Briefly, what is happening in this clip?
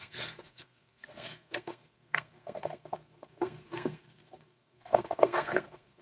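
A sheet of origami paper rustling and crinkling as hands fold it and press the folds, in irregular bursts.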